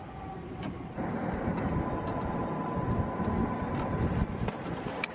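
Electric golf cart driving along a paved road, with the rumble of tyres and wind on the microphone. About a second in it picks up a little and a steady high whine sets in, with a few sharp clicks near the end.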